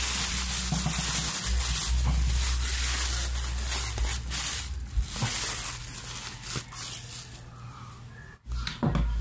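Thin plastic shopping bag crinkling and rustling as it is handled and unwrapped, dying down about six and a half seconds in.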